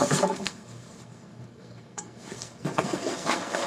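Soft rustling and light handling noises of items being moved in and out of an open cardboard box, with one small sharp click about two seconds in.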